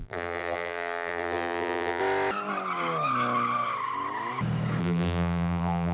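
A sharp knock, then car sounds: a held squealing tone of spinning tyres for about two seconds, then engine pitch falling and rising, then a loud steady low engine drone from about two-thirds of the way in.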